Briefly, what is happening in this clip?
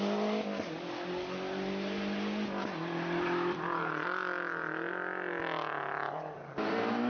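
Rally car engines at full throttle on a tarmac stage, revs climbing and dropping through gear changes as car after car passes.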